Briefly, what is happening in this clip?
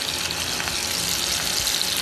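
Marinated chicken pieces sizzling in hot oil in a nonstick frying pan, a steady hiss with scattered crackles: the meat is being seared to seal in its juices before it is braised.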